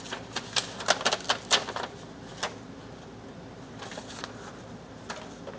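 Sheets of paper rustling and crackling as they are handled and pulled apart by hand: a quick run of short crisp rustles, then another cluster a few seconds later.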